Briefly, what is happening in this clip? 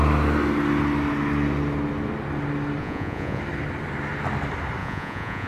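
Fiat 500 Abarth's turbocharged 1.4-litre four-cylinder driving past.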